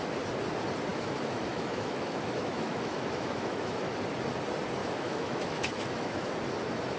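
Steady rushing of a mountain valley stream. A single short, sharp click sounds about five and a half seconds in.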